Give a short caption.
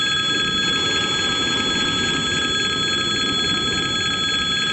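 Level-crossing warning bell ringing continuously, a steady electric ring, over the low rumble of freight container wagons rolling slowly across the crossing.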